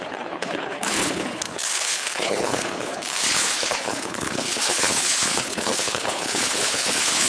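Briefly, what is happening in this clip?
Fireworks finale: a dense barrage of bangs and rapid crackling from many shells and crackling stars going off at once.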